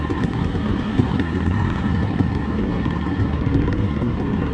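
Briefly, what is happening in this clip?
Dirt bike engine idling steadily close by.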